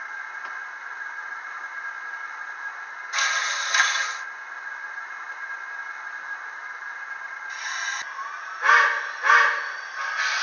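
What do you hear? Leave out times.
Steam hiss from a model steam locomotive's sound decoder through a small speaker.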